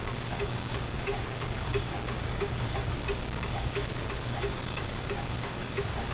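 Seth Thomas round 8-day time-and-strike clock movement ticking quietly and evenly, about three ticks every two seconds. The pendulum has just been started at its minimum (escape) arc and is building up its swing.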